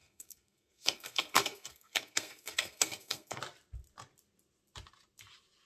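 A deck of divination cards being shuffled by hand: a quick run of papery clicks for about two and a half seconds, then a few scattered clicks and knocks.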